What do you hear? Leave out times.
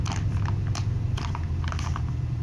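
Plastic wet-wipes pack crinkling and crackling in irregular bursts as a toddler handles it and pulls wipes out through its flap, over the steady low hum of an electric fan.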